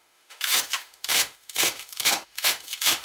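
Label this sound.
kitchen tap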